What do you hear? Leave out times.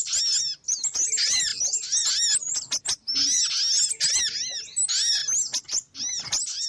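Busy sogok ontong lure-call recording: many small birds chirping and twittering at once in rapid, high, sweeping notes without pause.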